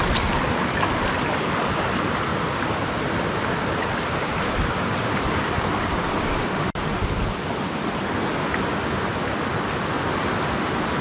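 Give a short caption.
River rapid rushing over rocks at low summer water, a steady hiss.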